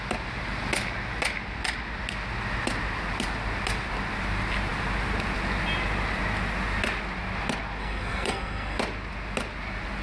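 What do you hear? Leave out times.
Machete blade chopping into a coconut's husk held in the hand.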